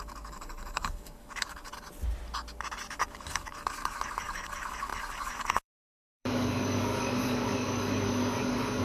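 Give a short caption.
Cotton swab scratching and rubbing on a watch's date ring, a faint run of small irregular scratchy ticks.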